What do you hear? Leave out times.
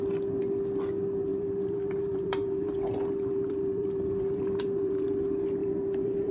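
A large pot of cassava leaf soup bubbling on the stove under a steady hum of one constant pitch.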